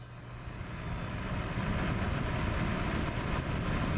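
Patton HF-50 electric fan heater switched straight to high: its fan motor and deeply pitched blades spin up, the rush of air growing louder over the first two seconds and then running steady.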